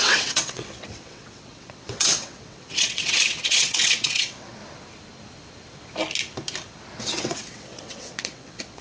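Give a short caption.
Wooden pick-up sticks and their small wooden box handled on a tabletop: scattered sharp wooden clicks and short scrapes.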